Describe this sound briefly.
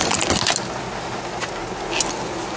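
Phone being handled close against clothing.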